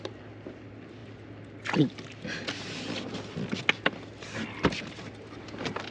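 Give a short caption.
Irregular knocks, clicks and rustles of fishing tackle being handled aboard an inflatable rubber boat while jigging, over a low steady hum.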